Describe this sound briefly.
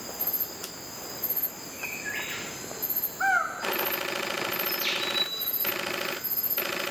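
Male Twelve-wired Bird-of-Paradise giving its courtship call.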